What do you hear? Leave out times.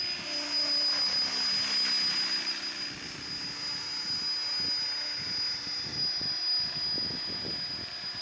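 Mikado Logo 600 electric RC helicopter in flight: a steady high-pitched whine from its motor and drive gears over the swish of the rotor blades. The sound swells several times as it passes close and drops as it flies out low and far off.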